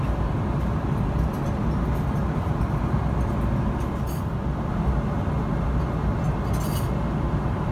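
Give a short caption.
Steady in-flight cabin noise of a Boeing 777-300ER: a continuous low drone of airflow and the GE90-115B engines, with a few faint clicks.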